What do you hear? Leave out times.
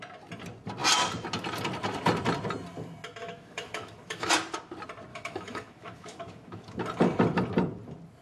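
Metal clunking, clicking and scraping from a Willys MB transmission being pushed and twisted so its splined main shaft lines up with the clutch disc.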